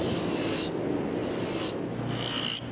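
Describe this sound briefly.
Bench grinder running with a rusty steel knife blade pressed against its spinning wheel: a steady grinding, scraping noise, broken by several brief gaps.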